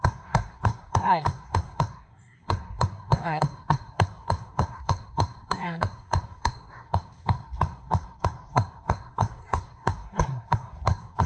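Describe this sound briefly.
Steel claw hammer striking the heated end of a stainless steel rod on a rusty block used as an anvil, flattening the tip.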